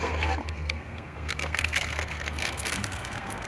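A German Shepherd close to the microphone gives a short whine at the start and a fainter falling one just after. This is followed by scattered light clicks and rustling.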